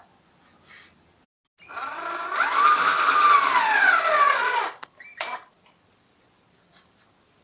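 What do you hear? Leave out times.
Cordless drill driving pocket-hole screws into a melamine cabinet panel: a short run whose pitch falls, a knock.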